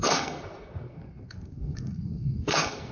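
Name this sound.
pistol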